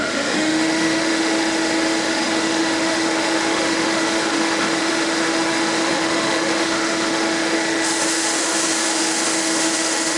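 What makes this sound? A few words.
snow machine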